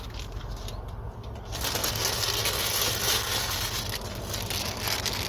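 Clear plastic bag crinkling and rustling as it is handled, with faint ticks at first, becoming a dense, louder crinkle from about one and a half seconds in. A low steady hum runs underneath.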